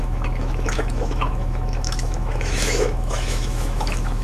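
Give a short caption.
Close-miked eating: wet chewing of spicy stir-fried food.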